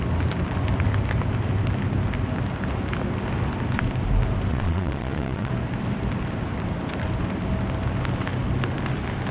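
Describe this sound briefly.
Rain ambience on a wet city street: a steady patter of rain and scattered drips, over a low steady hum.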